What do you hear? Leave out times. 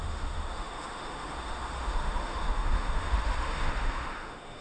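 Jet noise from the four Pratt & Whitney F117 turbofans of a Boeing C-17 Globemaster III on approach.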